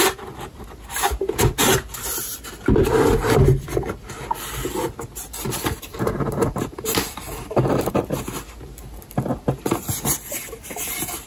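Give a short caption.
Cardboard perfume box handled and opened by hand: irregular rustles, scrapes and soft knocks of card rubbing and sliding, with a few sharper taps along the way.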